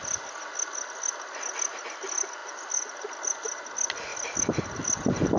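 An insect chirping steadily in short high pulses, about three a second. Near the end a louder burst of low rustling noise comes in over it.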